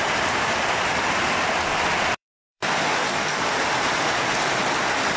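Heavy rain falling on broad leaves, a steady hiss that cuts out completely for about half a second partway through.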